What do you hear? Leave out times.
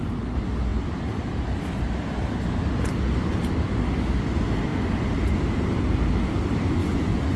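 Steady low rush of wind across the microphone on a rocky seashore, with the wash of surf mixed in.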